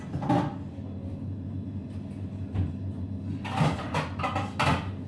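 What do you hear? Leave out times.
Hands working a large heap of pizza dough on a stainless steel table.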